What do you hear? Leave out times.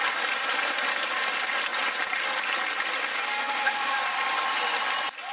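Audience applauding steadily after a joke's punchline.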